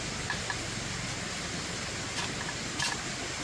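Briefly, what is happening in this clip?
Scattered light clicks and knocks of bamboo poles being handled and fitted into a bamboo hut frame, over a faint steady hiss.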